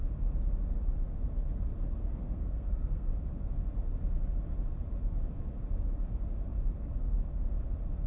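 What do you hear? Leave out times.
Inside a moving car: a steady low rumble of tyres on the road and the engine at a constant cruising speed, with no changes.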